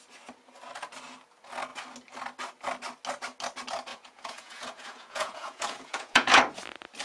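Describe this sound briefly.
Scissors cutting through box cardboard: a run of irregular crunching snips with short pauses between them.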